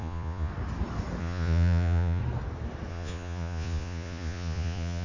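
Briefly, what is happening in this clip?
Street traffic noise: a steady low rumble of passing vehicles.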